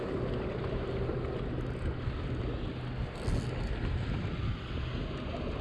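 Wind buffeting the microphone over the steady low drone of a motorboat's engine running in the channel, with a brief louder gust about three seconds in.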